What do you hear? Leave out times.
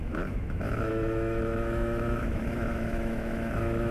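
A Vespa Sprint's two-stroke single-cylinder engine, fitted with an IDP three-port cylinder block, pulling at about 75–80 km/h with wind rushing past the microphone.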